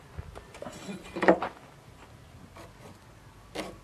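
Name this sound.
miter saw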